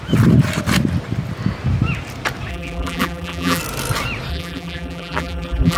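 Snakehead fish being scaled and cut against a boti's upright blade: irregular sharp clicks, scrapes and knocks of blade on scales, skin and bone.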